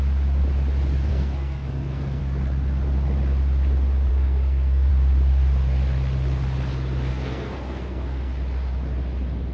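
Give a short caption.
Four-engine Lockheed WP-3D Orion turboprop taxiing.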